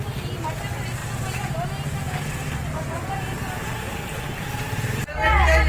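People talking at a distance over a steady low rumble. Just after five seconds it cuts sharply to closer, louder speech over a low hum.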